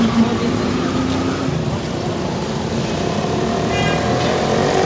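Motor vehicle engines running in street traffic, a steady rumble throughout, with a pitched engine note over it in the last couple of seconds.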